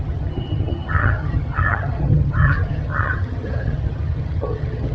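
A crow cawing four times in quick succession, harsh calls about two-thirds of a second apart. A low rumble on the microphone about two seconds in is the loudest moment.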